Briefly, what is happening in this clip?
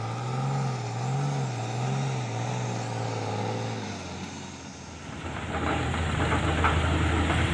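Heavy diesel engine running with its revs rising and falling over and over as it works.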